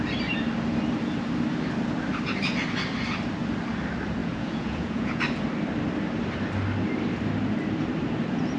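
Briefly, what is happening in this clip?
Australian magpies giving a few short, harsh calls.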